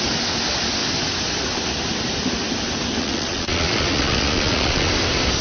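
Steady rush of a small waterfall pouring over rocks into a pool. The rushing noise changes abruptly about three and a half seconds in.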